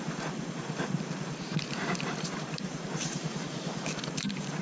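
A few sharp, isolated clicks from a baitcasting rod and reel being handled, the loudest near the end, over a faint steady low hum.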